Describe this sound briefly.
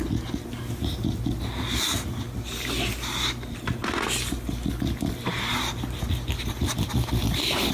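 English bulldog sniffing and breathing noisily as it noses at its toys, with a few sharp clicks and knocks scattered through.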